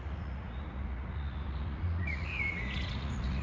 Inside a private garden at 6 a clock in the morning. The sounds of morning bords and the sounds from the street traffic of the nearby A40 highway.
In einem Privatgarten um 6 Uhr morgens. Der Klang der morgendlichen Vogelstimmen und der Klang des Verkehrs der naheliegenden Autobahn A40.
Projekt - Stadtklang//: Hörorte - topographic field recordings and social ambiences